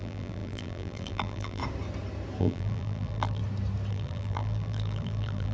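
Liquid jelly mixture poured from a glass measuring jug into ribbed goblets, trickling and dripping with light clinks of glass. A single dull knock about two seconds in is the loudest sound, over a steady low hum.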